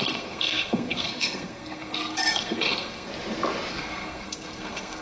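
Dishes and cutlery clinking and scraping in a string of short, sharp sounds, busiest in the first half and thinning out toward the end.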